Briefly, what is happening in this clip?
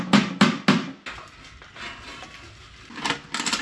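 Thin sheet steel from a cut 55-gallon drum clanking, tapping and scraping as it is bent and stovepipe sections are fitted together.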